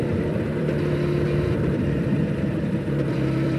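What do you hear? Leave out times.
Exhaust of a Kawasaki Z900RS's 948 cc inline-four on its stock exhaust, cruising under light throttle with the pitch slowly rising.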